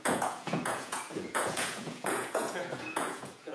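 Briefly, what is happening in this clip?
Table tennis rally: the ball clicking back and forth between the rubber bats and the Cornilleau 740 table in quick runs, with a couple of brief lulls between points.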